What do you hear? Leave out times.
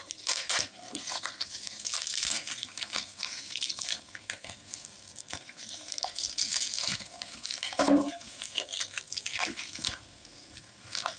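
Plastic cling wrap crinkling and tape tearing as it is peeled off a small toy train by hand, in irregular crackly bursts with quiet pauses.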